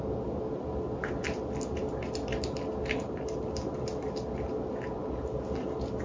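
A cat eating wet food from a ceramic bowl: faint, irregular wet clicks and smacks of chewing, starting about a second in, over a steady low hum.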